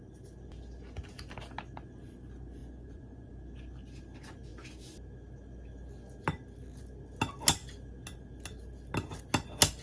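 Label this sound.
utensils on bowl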